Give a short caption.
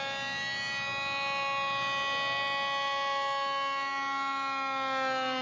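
Motors and propellers of radio-controlled model aircraft running steadily, a hum of several pitches that drifts slowly up and down as the planes fly around.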